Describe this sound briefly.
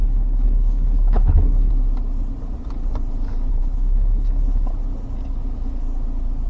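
Car cabin rumble from a car driving along a rough dirt bush track: a steady low engine and tyre rumble with scattered knocks and rattles as it goes over bumps.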